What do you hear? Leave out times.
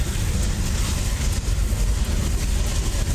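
Freight cars of a CSX local train, covered hoppers and tank cars, rolling past close by: a steady loud rumble of steel wheels on rail, heaviest in the low end, with many small clicks and rattles.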